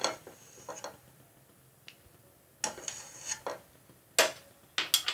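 Metal spoon clinking and scraping against a small ceramic bowl and a non-stick kadai as spoonfuls of ghee are scooped out and knocked into the pan: light taps in three clusters, at the start, just after the middle, and near the end.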